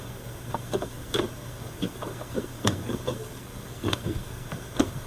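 Light, irregular plastic clicks and taps, about a dozen in a few seconds, from wiring and trim being handled by hand around a car's rear-light housing, over a faint steady low hum.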